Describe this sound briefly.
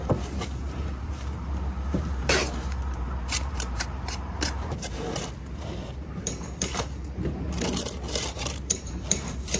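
Steel brick trowel scraping mortar along brickwork and tapping bricks down into their mortar bed: an irregular run of short scrapes and sharp knocks over a steady low rumble.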